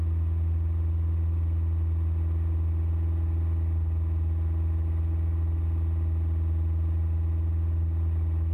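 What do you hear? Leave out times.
Cessna 172's piston engine and propeller in steady cruise, heard from inside the cockpit as a loud, unchanging drone.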